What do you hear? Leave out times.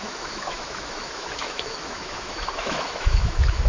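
Stream water running steadily over shallows, with scattered small splashes of someone wading and groping in ankle-deep water.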